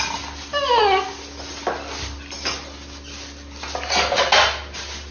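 Plastic kitchenware and a dish-rack basket clattering and knocking as they are handled, loudest a little past the middle and at the end, with a few short, high, falling squeaks.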